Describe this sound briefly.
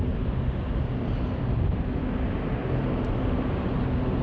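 Marine One helicopter approaching.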